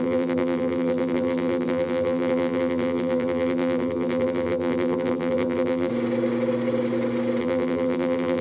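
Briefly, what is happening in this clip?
Benchtop drill press running with a steady, unchanging hum while a thin 3/32-inch bit drills stopped holes in small pieces of wood.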